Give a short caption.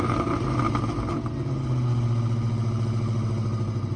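Exhaust of a 2001 Jeep Grand Cherokee WJ's 4.7-litre V8, running through a high-flow cat, a 3-inch pipe with the resonator deleted and a turbo muffler.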